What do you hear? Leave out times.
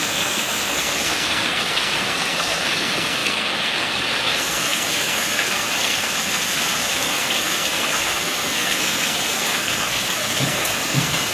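Heavy rain falling steadily on a waterlogged yard and its puddles.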